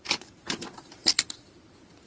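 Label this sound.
plastic packaging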